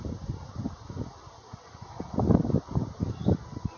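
Wind buffeting the microphone in irregular low rumbles, strongest a little past halfway.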